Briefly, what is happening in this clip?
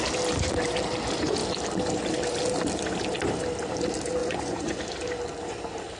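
Dried-chile sauce being poured into a brim-full pan of beef bones and stirred with a spatula.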